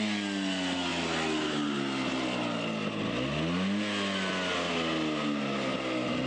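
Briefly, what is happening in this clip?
Two-stroke engine of a Bajaj Vespa scooter running at a rough idle.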